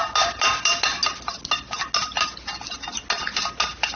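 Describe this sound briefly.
Chopsticks beating raw eggs in a stainless steel bowl: rapid clicking taps against the metal, with the bowl ringing.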